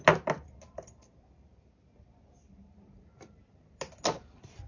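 Light, hard clicks and taps of watercolour painting tools being handled: a quick cluster in the first second, then two sharper clicks about four seconds in.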